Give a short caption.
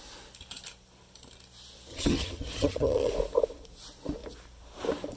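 Handling noise: scattered light clicks and knocks.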